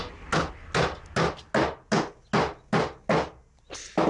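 Hammering: about nine sharp, evenly spaced blows at roughly two and a half a second, then a short pause and a few quicker, lighter taps near the end.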